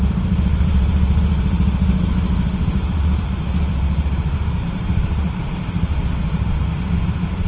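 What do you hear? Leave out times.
Go-kart engines running in the pit lane with a steady low rumble.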